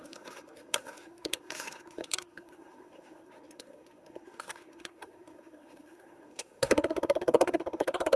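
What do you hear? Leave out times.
Packing Petrobond foundry sand into a steel moulding flask.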